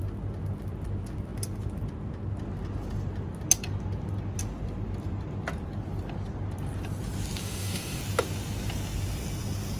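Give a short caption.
Prawns and a lemon half sizzling on the hot plate of an electric contact grill, steady throughout, with a few sharp clicks of metal tongs.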